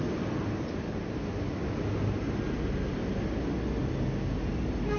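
Steady rumble of road traffic and bus engines at a busway station. About five seconds in, a short pitched beep sounds.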